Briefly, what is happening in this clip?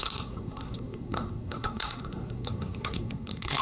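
Close-miked eating of snow crab legs: irregular sharp cracks and crunches of shell being bitten, with wet mouth smacks.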